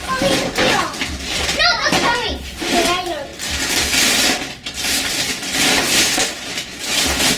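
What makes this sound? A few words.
wrapping paper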